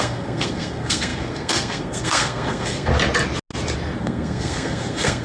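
Scattered light clicks and taps of craft supplies being handled on a desk, the loudest about two seconds in, as a ribbon spool is set down. A low steady hum runs underneath.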